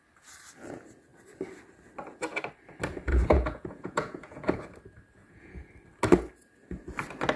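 Handling noise of a USB flash drive being fumbled at a JVC boombox's port: scattered plastic clicks, taps and scrapes, with one sharper knock about six seconds in.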